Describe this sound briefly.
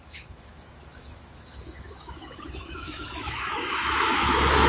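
Car traffic at a busy intersection.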